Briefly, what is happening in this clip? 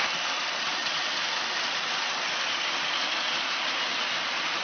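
Plarail battery-powered plastic toy trains, among them a 12-car E1 Series MAX Shinkansen model, running on plastic track: a steady motor whir with the clatter of the wheels over the track. The level drops and rises a few times as trains come near and move away.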